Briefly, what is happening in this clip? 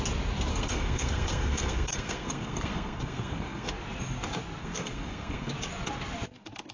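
Many small clicks and taps of hands handling a car door lock knob, with a threaded aluminium knob being screwed onto the lock rod by hand.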